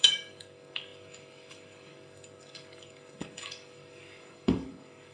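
Soy sauce poured from a bottle onto raw pork ribs in a glass dish: faint dripping and a few small clicks, with one louder knock about five seconds in.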